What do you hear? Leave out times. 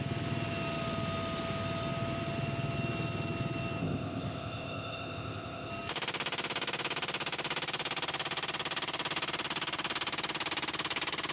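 UH-1Y Huey helicopter in flight, heard from the open cabin door: a steady high whine with rotor rumble underneath.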